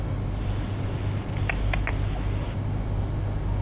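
A telephone line opening for a caller: quiet line noise and hum, a thin high whine lasting about two seconds, and three quick short beeps about halfway through.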